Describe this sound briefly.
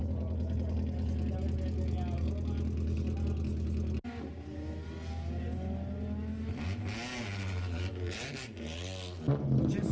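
Peugeot 306 Maxi hill-climb car's engine idling steadily, with a few short blips of the throttle.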